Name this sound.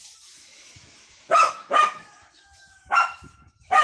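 dog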